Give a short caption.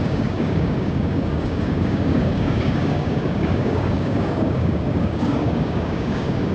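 CSX freight train of enclosed autorack cars rolling past: a steady rumble of steel wheels running on the rails.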